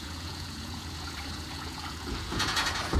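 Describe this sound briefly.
Water rushing and splashing, with a low engine hum underneath.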